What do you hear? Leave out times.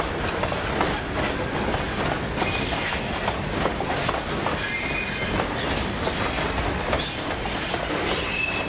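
Locomotive horn sounding from the head end of a passing freight train in four blasts, long, long, short and long, the pattern of a grade-crossing signal. Under it, and on after it, the steady rumble and clatter of hopper cars rolling by close at hand.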